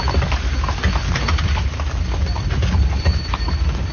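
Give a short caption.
A carriage horse's hooves clip-clopping at a walk, as a run of sharp strikes over a steady low rumble.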